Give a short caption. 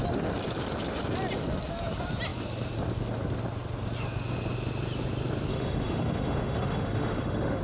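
Motorcycle engine running, with voices shouting over a constant rush of noise.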